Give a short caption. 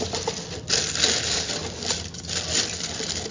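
Thin plastic bag crinkling and rustling as it is handled around a toilet brush holder during unwrapping.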